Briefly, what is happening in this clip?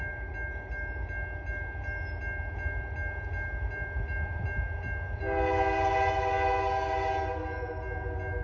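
Approaching CN freight train.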